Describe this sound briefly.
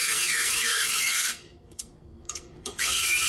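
Small handheld electric screwdriver whirring in short bursts as it drives a screw into the steel base frame.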